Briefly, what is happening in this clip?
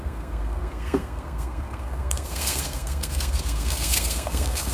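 A person chewing a mouthful of fried chicken close to the microphone, with soft wet mouth sounds and a few small clicks.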